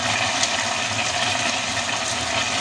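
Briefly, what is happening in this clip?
Bihon rice noodles and broth sizzling and bubbling in a stainless steel pot as they cook down, a steady hiss.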